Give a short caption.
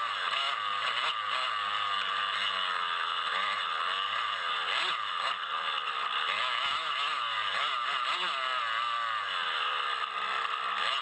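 Several dirt bike engines revving up and down at once, their pitches rising and falling constantly and crossing over one another.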